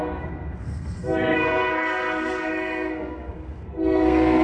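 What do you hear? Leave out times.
Union Pacific freight locomotive air horn blowing a chord in long blasts: long, long, short, long, the grade-crossing signal.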